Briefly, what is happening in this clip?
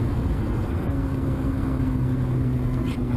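A 1.6-litre Spec Miata's four-cylinder engine, heard from inside the car on track.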